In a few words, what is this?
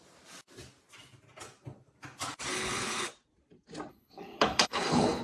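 power drill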